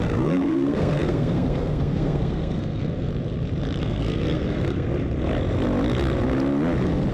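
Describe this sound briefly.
450cc motocross bike's engine at race pace, heard close up from on the bike, revving up and down again and again as the throttle is opened and closed.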